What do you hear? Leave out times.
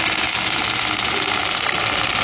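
JOOKE CNC template sewing machine stitching at speed: a fast, even needle rhythm with the machine's running hum as it quilts a diamond grid into a down-jacket sleeve panel.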